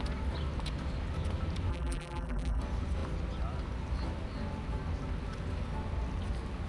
Kassel Friedrichsplatz
sitting on the stairs of the Friederichsplatz in the sun. ZoomH4 + OKM binaural mics